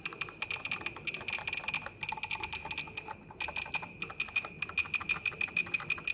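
Class80 mechanical keyboard typed on rapidly. Each keystroke comes with a short high ping from the keyboard's built-in speaker, which imitates the sound of an old typewriter.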